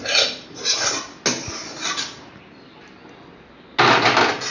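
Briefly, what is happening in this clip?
Metal cookware clinking and clattering: a metal spoon knocking and scraping against an aluminium cooking pan and a steel bowl as the curry is dished out. The clinks come in an irregular run.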